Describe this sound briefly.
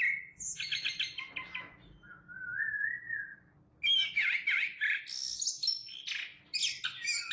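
Chestnut-capped thrush (anis kembang) singing vigorously: a long run of rapid, varied phrases of high chirps, fast trills and whistled glides, broken by short pauses.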